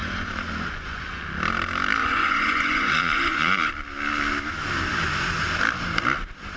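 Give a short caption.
Dirt bike engine revving hard on a motocross track, its pitch repeatedly rising and falling as the throttle opens and closes, with brief cut-offs where the throttle is chopped.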